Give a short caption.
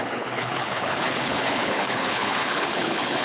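Freshly serviced Marx O gauge Rock Island E7 A-B diesel set running on tinplate track.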